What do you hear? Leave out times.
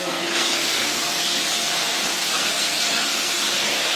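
STIHL pressure washer running, its high-pressure water jet hissing steadily as it sprays concrete walls and floor, with a faint motor hum underneath.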